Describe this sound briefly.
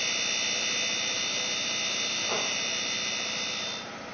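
Darex E90 end mill sharpener running with a steady high whine while an end mill's flute is ground against its grinding wheel.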